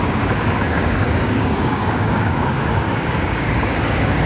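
Steady road traffic noise: cars and other motor vehicles passing along a street.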